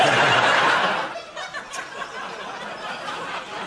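Studio audience laughing, loud for about the first second and then dying down to scattered chuckles.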